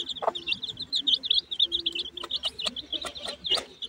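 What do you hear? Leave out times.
Young chicks peeping in a steady, rapid run of short high chirps, with a hen clucking low now and then. A few sharp ticks stand out above the peeping.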